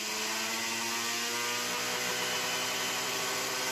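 Small personal blender's motor running steadily, grinding a dry sugar and stump-remover mix into a finer powder, its whine creeping up slightly in pitch. It begins to wind down at the very end as the cup is released.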